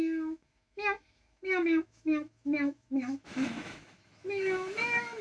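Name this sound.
singing voice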